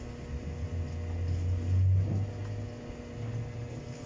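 A steady low hum under a low rumble that swells about two seconds in.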